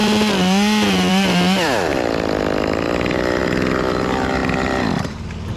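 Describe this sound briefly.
Chainsaw running at high revs, its pitch repeatedly sagging and recovering as it takes load while cutting.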